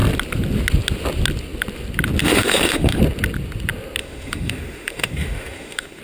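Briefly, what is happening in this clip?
Skis sliding over snow.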